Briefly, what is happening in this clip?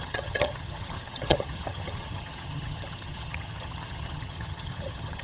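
Steady crackle and hiss of a campfire, with scattered sharp clicks and pops.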